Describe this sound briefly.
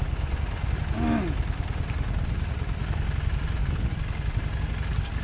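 Harley-Davidson Street 750's V-twin engine running steadily at low speed as the motorcycle is ridden over a rough, rutted dirt track, a low rumble.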